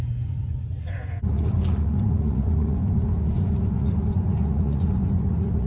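Low, steady rumble of a vehicle heard from inside its cabin, which steps up in loudness about a second in and then holds steady.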